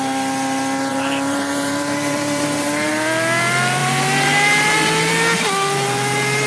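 Sport motorcycle engine running hard at high revs, its pitch climbing slowly and then faster from about halfway through, with a brief dip in pitch near the end.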